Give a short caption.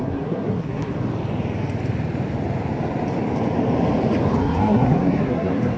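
Motor vehicles passing.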